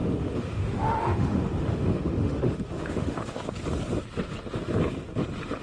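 Two-stroke enduro motorcycle engine running at low revs, rough and muffled under wind buffeting on the microphone, with scattered knocks.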